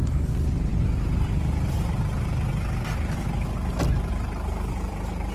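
A car door of a 1993 Toyota Land Cruiser Prado shuts with a single loud thump about four seconds in, over a steady low rumble.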